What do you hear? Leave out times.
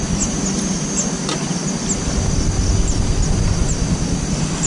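Steady chorus of insects chirping and buzzing in a high register.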